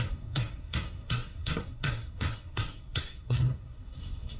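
Hammer tapping repeatedly on a nut threaded onto the end of an 80cc two-stroke bicycle engine's gear shaft, driving the shaft out of the gearbox because its gear would not come off with a puller. About ten evenly spaced taps, roughly two and a half a second, stopping about three and a half seconds in.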